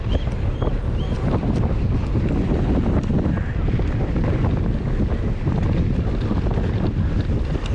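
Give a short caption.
Wind buffeting the rider's action-camera microphone on a downhill mountain bike, with the tyres and bike rumbling and rattling steadily over a dry dirt track.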